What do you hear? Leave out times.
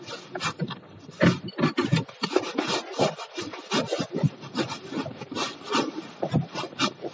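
Irregular rubbing and rustling noises with short scrapes and knocks, the handling noise of a phone audio recording.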